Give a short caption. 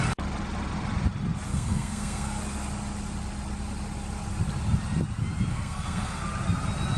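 Karosa diesel city buses, an articulated B961 among them, pulling away from the stop with a steady engine rumble. A whining engine note climbs and drops back several times as they accelerate.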